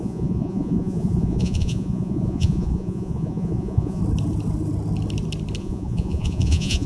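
Nissan Fuga 350GT's 3.5-litre V6 running through a one-off quad-tip exhaust, a steady low rumble heard from inside the cabin. Scattered clusters of light rattling clicks ride over it.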